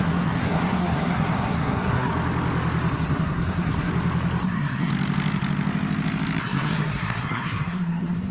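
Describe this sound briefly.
Light single-engine propeller airplane's piston engine running steadily with a throbbing firing rhythm.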